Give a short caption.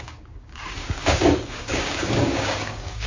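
Crinkling and rustling of a small piece of white packing material being squished between the fingers.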